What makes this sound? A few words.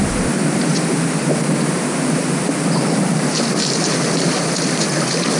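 wind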